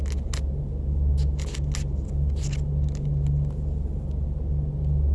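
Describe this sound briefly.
Small hand flags on sticks being handled.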